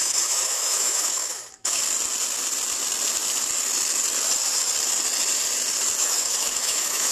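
Kenwood hand blender with a wire whisk attachment running steadily as it whisks liquid cake batter in a bowl. It cuts out briefly about one and a half seconds in, then runs on.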